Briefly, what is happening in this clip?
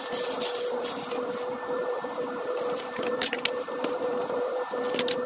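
Small electric motor of a polishing tool running with a steady whine, with scattered light clicks and ticks.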